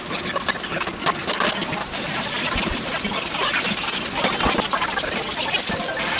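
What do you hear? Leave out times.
Yakisoba noodles and pork sizzling in a hot frying pan as they are stir-fried.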